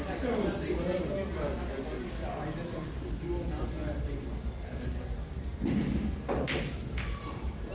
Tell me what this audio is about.
Soundscapes > Indoors
AMBSprt-Samsung Galaxy Smartphone, MCU Billiards Ambience, Break Shots, Teenage Boys Walla Nicholas Judy TDC
Billiards ambience with break shots and teenage boys walla.
teenage, ambience, boys, walla, break-shot, billiards